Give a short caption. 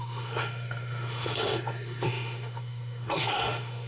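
A man sipping tea from a glass mug.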